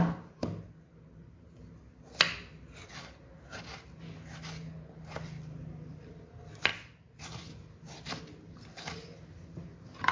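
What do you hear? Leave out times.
Kitchen knife and wooden cutting board: irregular knocks, taps and scrapes as diced tomato is handled and scraped off the board, with a few louder sharp knocks scattered through.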